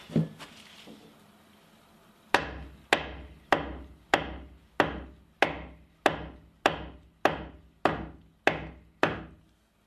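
Hammer blows on the foot of a timber post, driving it sideways into a tight fit against the shipping container's frame. About a dozen evenly paced strikes, a little under two a second, each with a short ring, begin about two and a half seconds in. A few lighter knocks come before and after them.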